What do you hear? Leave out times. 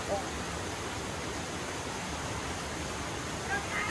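Steady rushing of falling water from a waterfall into a river pool.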